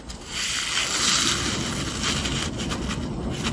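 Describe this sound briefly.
Instant coffee granules poured from a stick packet into a measuring spoon and tipped into a bowl.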